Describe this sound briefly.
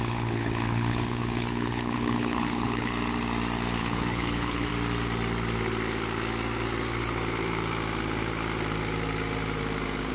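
Powertrac diesel tractor engine working hard as it pulls a loaded trolley through mud.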